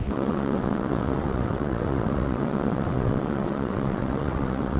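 Steady rushing noise of ocean surf on the coral reef, mixed with wind on the microphone.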